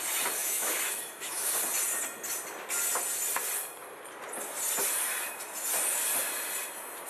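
Freight train's lumber-loaded centerbeam flatcars rolling slowly past, their steel wheels on the rail making a high rushing noise that swells and fades, with scattered clicks. It drops away near the end as the last car goes by.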